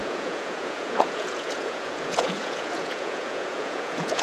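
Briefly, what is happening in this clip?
Steady rush of flowing river water.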